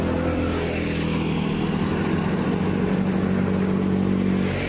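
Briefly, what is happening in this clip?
A motor vehicle's engine running steadily close by, its pitch holding fairly level.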